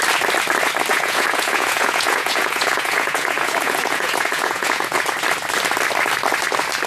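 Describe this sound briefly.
Guests applauding the newly married couple's kiss.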